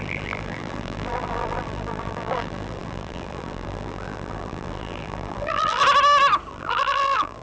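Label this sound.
goat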